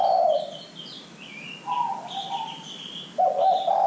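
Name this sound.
dove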